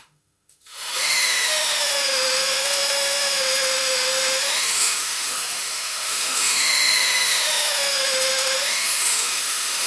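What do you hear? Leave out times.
Electric drill with a 4.2 mm bit drilling holes for a stove door's mounting nails. Its whine sags in pitch as the bit bites and picks up again.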